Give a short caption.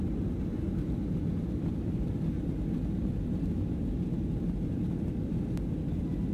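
Boeing 737-800 jet engines (CFM56) at takeoff thrust, heard from inside the cabin.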